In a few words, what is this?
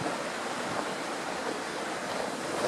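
stream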